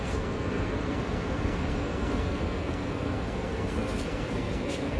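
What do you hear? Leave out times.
Steady low hum and rush inside an R160 subway car standing at a station, with a faint steady tone.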